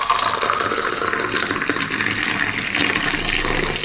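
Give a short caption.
Milky masala tea poured in a thin stream from a height into a clay mug, splashing and frothing as the mug fills.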